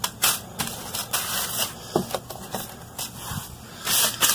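Rustling and rubbing handling noise in short hissy bursts, a few a second, louder near the end.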